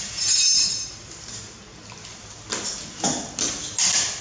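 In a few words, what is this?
ladle and pot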